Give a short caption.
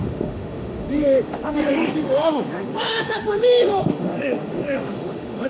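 Shouts and calls of several players across an open football pitch, voices overlapping and rising and falling.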